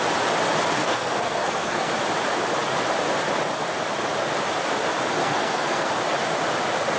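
Shallow stream water running steadily over a riffle: an even, unbroken rush.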